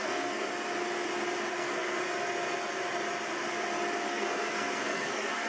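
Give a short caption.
A 1996 Hoover Sprint Elite upright vacuum cleaner running steadily while pushed back and forth over carpet: a constant rush of motor and airflow.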